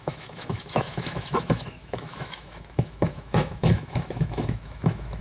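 A spoon stirring glue and baking soda for slime in a plastic tub, knocking and clicking irregularly against the tub's sides and bottom, a few times a second.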